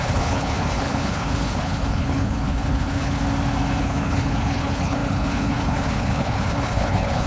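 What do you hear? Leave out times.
Combine harvester running steadily while cutting and threshing soybeans, a constant engine and machinery drone.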